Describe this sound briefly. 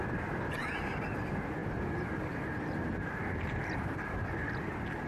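Distant jet airliner's engines rumbling steadily on the takeoff roll, with a steady high whine over the rumble. A few short bird calls cut in now and then.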